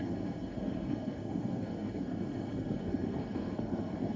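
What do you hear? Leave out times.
Steady low hum of a kitchen fan.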